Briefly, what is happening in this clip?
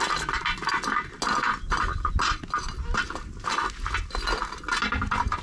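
Irregular clinking and knocking of metal dishes and utensils, many short strikes in quick succession.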